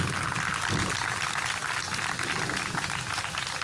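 Audience clapping, a dense crackle that slowly thins and fades toward the end.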